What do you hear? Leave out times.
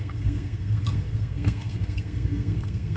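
White plastic spoon clicking and scraping against a clear plastic food tub while soft avocado float is scooped up, in bursts of quick taps with chewing sounds between. A low steady hum runs underneath.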